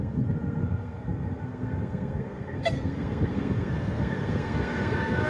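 Czech Railways class 460 electric multiple unit approaching and drawing level, its rail rumble and a steady motor whine growing steadily louder. A very short horn blip sounds about two and a half seconds in.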